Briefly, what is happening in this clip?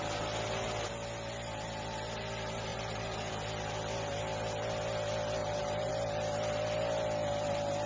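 Small petrol engine of a walk-behind mini tiller-weeder running steadily at a constant pitch as it cuts weeds and loosens soil.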